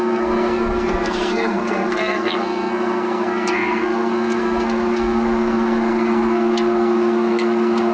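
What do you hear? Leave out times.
A steady low two-tone hum, with a few faint scattered clicks.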